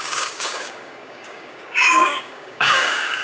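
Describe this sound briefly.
A man eating a bite of very hot, freshly fried puffer fish.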